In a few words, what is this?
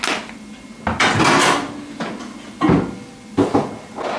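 plastic pouch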